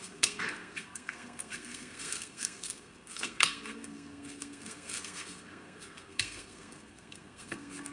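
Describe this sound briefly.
Chef's knife slicing and scraping along the rib bones of a venison saddle on a bamboo cutting board while the back meat is cut free, with irregular clicks and scrapes of the blade on bone and board.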